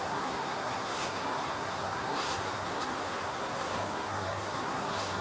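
Hoe blade scraping through soil at intervals of one to two seconds as a garlic-chive row is earthed up, over a steady background of insects chirping.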